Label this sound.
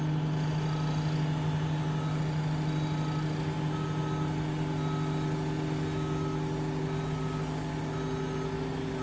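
forklift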